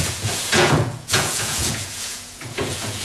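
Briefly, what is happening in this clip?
Refrigerator door and drawer opening and closing, with irregular knocks and rustling as produce is put away.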